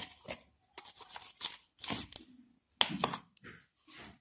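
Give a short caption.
Plastic spoon stirring and scraping around a plastic bowl of thick screen-printing paste, in short irregular strokes.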